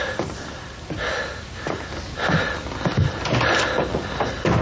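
A few short breathy sniffs about a second apart, with soft knocks and a louder thump near the end.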